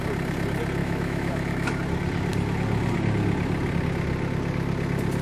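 Off-road trophy vehicle's engine idling steadily, with a slight swell in the middle.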